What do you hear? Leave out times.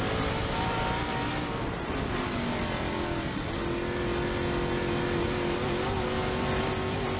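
Super Late Model dirt race car's V8 engine heard from inside the cockpit, running hard at speed.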